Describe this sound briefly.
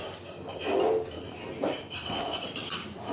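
Metal utensil clinking and scraping against a ceramic bowl while scooping up food.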